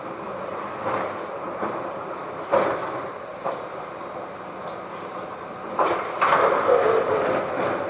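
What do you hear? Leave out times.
Bin lorry running steadily while blue recycling wheelie bins are emptied into it: a few single knocks.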